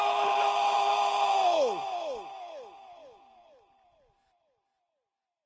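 A long yelled 'polloooo', one harsh voice held on a single pitch for about two seconds. It then breaks into a string of echoes that each slide down in pitch and fade away by about four and a half seconds in.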